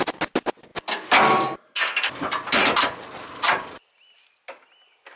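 Split firewood logs knocking and clattering as they are thrown onto a pile: a quick run of sharp wooden knocks, then a few louder, longer clatters, dying away after about four seconds to a few faint knocks.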